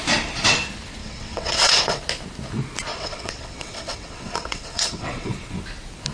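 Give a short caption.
Cavalier King Charles Spaniel chewing and nosing at a plush toy: soft rustling of fabric broken by a few sharp little clicks.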